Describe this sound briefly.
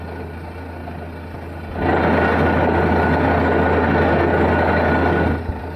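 Borewell drilling rig running, its engine a steady low drone under a loud rush of compressed air and water blowing out of the borehole, the sign that the bore has struck water.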